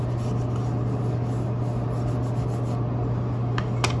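Damp baby wipe rubbed quickly back and forth over a laser-cut wooden ornament, spreading gel stain in a soft, even rubbing that stops about three seconds in. Two light knocks follow near the end.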